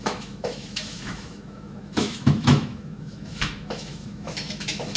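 Kitchen clatter from things being handled at a counter: a series of short knocks and clicks, the loudest a pair of dull thuds about two and a half seconds in.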